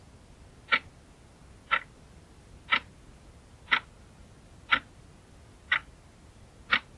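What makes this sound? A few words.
clock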